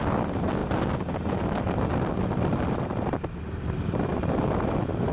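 Wind rushing over the microphone at road speed, mixed with the Harley-Davidson Iron 883's air-cooled V-twin engine running steadily underneath. The wind eases briefly about three and a half seconds in.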